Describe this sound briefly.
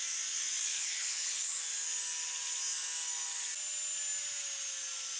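Tesco-brand angle grinder cutting through the red painted metal shell of a central-heating expansion vessel: a loud, continuous hissing grind over a steady motor whine.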